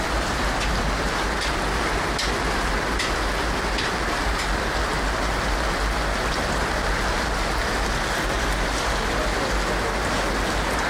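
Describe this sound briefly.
Rain on a tent.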